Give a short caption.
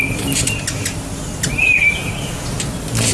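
Backyard songbirds chirping.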